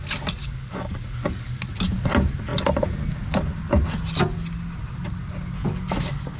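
Metal intercooler pipe being twisted and pulled off its rubber coupler in a car's engine bay: scattered knocks and clicks of the pipe and clamp against the surrounding parts, with some rubbing, over a steady low hum.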